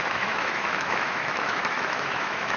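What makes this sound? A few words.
applause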